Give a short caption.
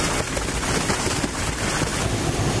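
Boat running at speed across open water: steady outboard motor noise mixed with rushing water along the hull and wind, loud and unbroken.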